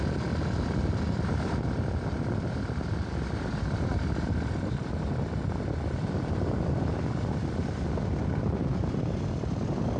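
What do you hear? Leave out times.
Motorcycle engine running steadily while riding along a road, heard from the rider's seat with a steady low rumble of road and wind noise.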